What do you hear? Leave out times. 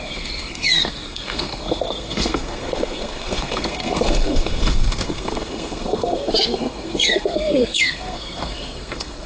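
Feral pigeons cooing in low, wavering calls.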